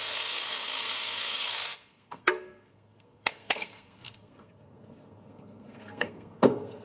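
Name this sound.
power tool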